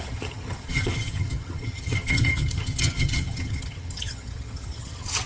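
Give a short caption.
A man chewing McDonald's french fries close to the microphone.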